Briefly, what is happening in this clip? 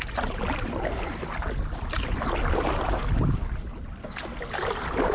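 Canoe paddle strokes sloshing in the water beside the hull.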